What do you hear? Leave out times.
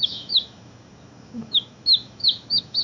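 Day-old chick peeping.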